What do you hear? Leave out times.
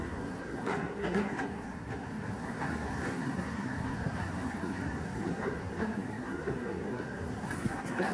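Hitachi Zaxis hydraulic excavator at work digging soil: a steady engine hum with a higher hydraulic tone that comes and goes as the boom and bucket move, and several sharp clanks from the bucket and its linkage.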